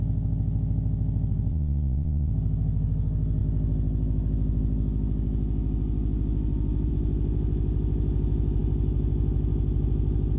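Subaru Liberty GT Spec B's turbocharged EJ25 flat-four idling steadily through a full 3-inch exhaust with straight-through mufflers, loud at the tailpipes. It is still on its raised idle soon after a cold start.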